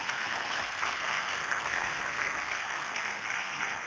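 Audience applauding: dense, even clapping that eases off slightly near the end.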